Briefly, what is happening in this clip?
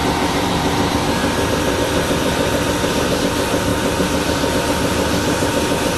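Jonsen SGP1000 deburring and edge-rounding machine running steadily, with a loud, even mechanical noise and a steady high whine, as plasma-cut aluminium plate is fed through on its conveyor.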